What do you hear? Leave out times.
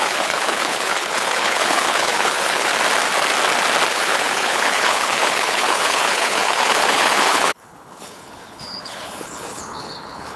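Heavy rain falling on open water, a loud steady hiss.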